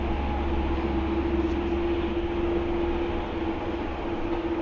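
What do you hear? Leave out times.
Boeing 787-9's GEnx-1B turbofan engines at taxi idle: a steady running noise with one held tone over a low rumble.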